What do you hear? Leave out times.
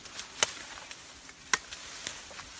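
A cleaver chopping into a green tree branch.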